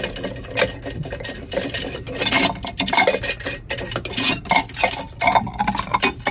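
Generator sea strainer cap being backed off and handled by hand. It gives a run of irregular metallic clicks, clinks and scrapes, busiest in the second half.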